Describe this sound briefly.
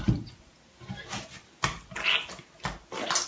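Hands kneading a stiff coarse-semolina and flour bread dough in a glazed earthenware kneading dish: irregular pressing, slapping and rubbing thumps.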